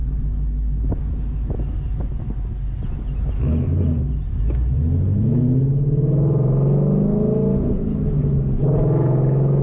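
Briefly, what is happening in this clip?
Ford Mustang engine and exhaust, heard from inside the cabin: a low idle rumble.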